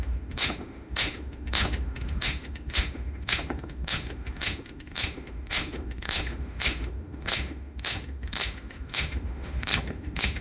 Sound effects > Objects / House appliances
Trying to light with a lighter. Recorded at Johnston Willis Hospital.
Phone-recording, foley, light, lighter